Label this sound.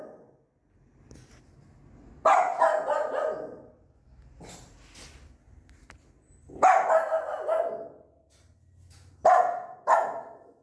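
dog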